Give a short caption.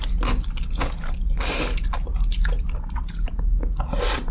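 Close-miked biting and chewing of a pickled gherkin: a rapid stream of sharp, wet crunches and mouth clicks.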